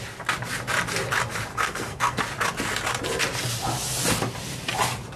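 Scissors cutting through brown kraft pattern paper in a quick run of snips. About four seconds in, the cut strip rustles as it comes away.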